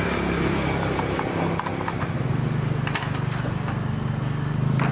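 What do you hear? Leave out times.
A few sharp plastic clicks and knocks as the top air-filter cover is taken off a Shindaiwa 450 chainsaw, over a steady low engine hum from a machine that is not the saw.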